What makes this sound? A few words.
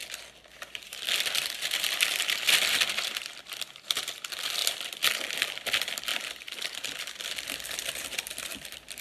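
plastic bag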